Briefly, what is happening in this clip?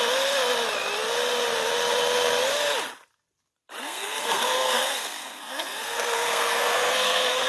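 Battery-powered electric chainsaw cutting through a rotted dead log, its motor whine dipping in pitch and recovering as the chain loads in the cut.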